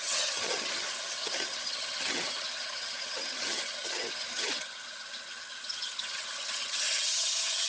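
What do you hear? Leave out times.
Beef chunks sizzling as they stir-fry in sesame oil in a stainless steel pot. A spatula scrapes and clicks against the pot.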